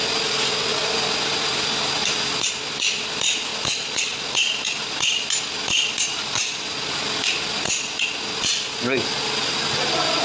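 A hammer tapping repeatedly on a double-acting valve block while a part is knocked into place: about twenty sharp, ringing strikes at two or three a second, stopping a couple of seconds before the end.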